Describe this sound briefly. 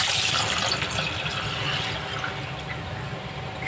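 Dry rice grains poured from a plastic bag into a plastic bowl with a loud rattling rush.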